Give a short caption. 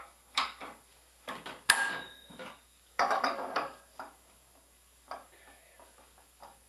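Metal parts clinking and clanking irregularly as they are fitted onto the output shaft of a small gas engine.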